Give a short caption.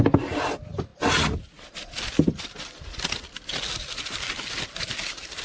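Work on wood.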